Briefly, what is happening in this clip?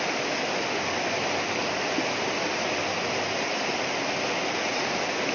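River water rushing steadily over rocks and shallow rapids.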